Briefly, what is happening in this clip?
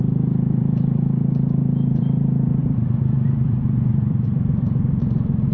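Motor vehicle engine running on the move, with light clattering over the first part.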